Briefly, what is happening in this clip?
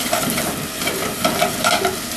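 Potato chunks sizzling as they fry in a non-stick pot.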